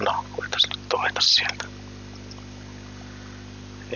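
A man muttering under his breath for about two seconds, with a sharp hissed sound near the end, over a steady low electrical hum.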